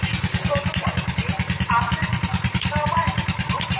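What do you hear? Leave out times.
An engine running steadily with a fast, even low pulsing, under faint voices.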